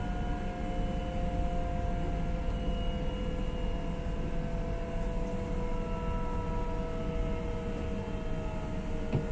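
Newag Impuls 2 (31WEbb) electric multiple unit heard from inside the passenger car: the traction motors whine in several steady tones that slowly fall in pitch as the train eases its speed, over a low rumble of wheels on the track.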